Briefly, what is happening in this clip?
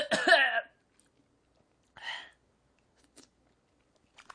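A person chewing food close to a microphone, with small wet mouth clicks.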